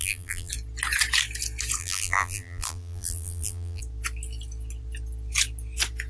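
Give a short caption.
Blue slime being handled and squeezed between the fingers.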